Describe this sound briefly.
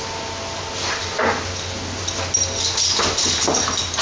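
Boston Terrier puppy whining thinly while it plays with a plush Garfield toy.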